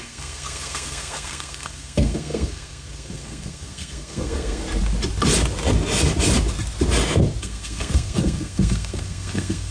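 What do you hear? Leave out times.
Hardware handling noises: clicks and knocks of a screwdriver at the screw of a steel floating-shelf bracket.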